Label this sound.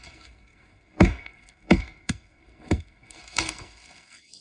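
axe and saw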